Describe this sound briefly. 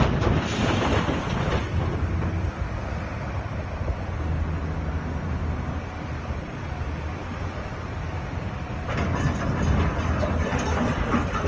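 Komatsu PC350 excavator's diesel engine running steadily under load, with a dump truck's diesel running alongside.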